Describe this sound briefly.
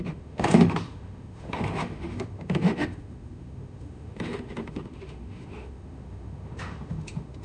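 Small plastic model-kit lion figures being picked up, set down and shifted by hand: a handful of short plastic clicks, scrapes and rubs at uneven intervals.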